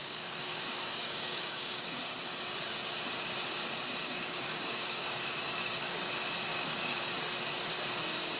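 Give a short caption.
CNC router spindle cutting Sintra PVC foam board, a steady high whine over the even hiss of the vacuum running with it.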